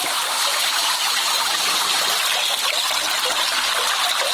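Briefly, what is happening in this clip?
Water running steadily from a bamboo pipe and splashing into a full metal basin.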